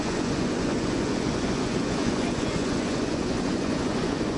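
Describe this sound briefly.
A turbine helicopter running close by on the pad, its engine and turning rotor making a steady, dense rush with no change.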